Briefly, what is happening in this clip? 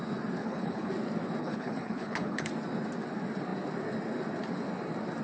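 Stretch-wrapping machine running steadily as it applies machine stretch film.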